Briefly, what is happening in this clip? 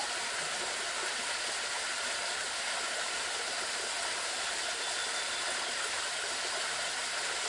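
Mountain stream running steadily over a small rocky cascade into a pool: an even rush of water with no change in level.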